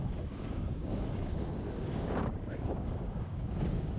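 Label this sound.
wind noise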